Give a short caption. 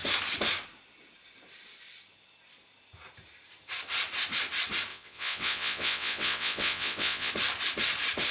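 A pine frame rubbed by hand back and forth over 240-grit sandpaper glued to a flat board.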